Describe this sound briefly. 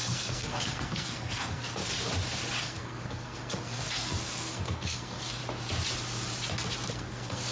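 Broom bristles swishing and rubbing across a laminate floor, with irregular light knocks and clicks as a puppy scrabbles on the floor and pounces on the broom head. A steady low hum runs underneath.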